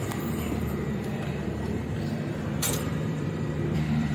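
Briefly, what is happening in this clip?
Steady low mechanical hum, with a few sharp knocks.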